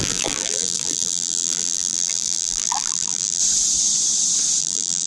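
Light splashing and trickling water as a hand grabs a hooked carp in the shallows.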